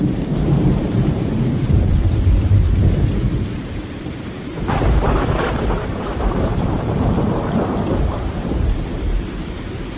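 Thunderstorm: steady rain with rolling low thunder, and a sharp thunderclap about five seconds in that rumbles away.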